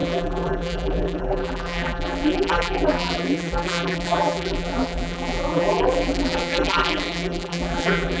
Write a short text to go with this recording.
eingangsbereich und gang durch das brauhaus, mittags. internationale stimmen, spülanlage, ausschank, gläserklirren, köbessprüche, soundmap nrw: social ambiences/ listen to the people - in & outdoor nearfield recordings, listen to the people